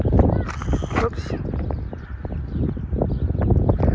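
Wind buffeting a phone microphone in a low, uneven rumble, with short knocks from the phone being handled and a man's brief "oops" about a second in.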